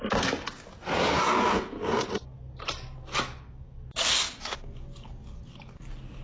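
Packaging handled and opened by hand: a sharp snap, then about a second of loud rustling, two single clicks and another short rustle.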